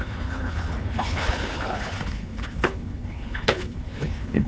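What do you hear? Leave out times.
Hard objects being handled.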